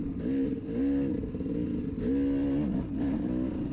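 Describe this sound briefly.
Dirt bike engine revving up and down repeatedly as it is ridden along a trail, with the pitch rising and falling through the throttle changes.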